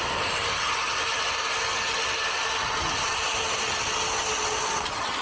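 Zipline trolley pulleys running along the steel cable, with wind rushing past: a steady whirring hum over a rushing noise, with a short click near the end.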